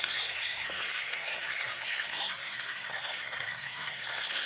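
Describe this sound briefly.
A faint, steady trickle of spilling water.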